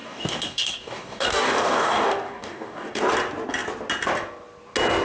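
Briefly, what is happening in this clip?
Locking C-clamp being fitted and adjusted on a steel fender and its new sheet-steel patch panel.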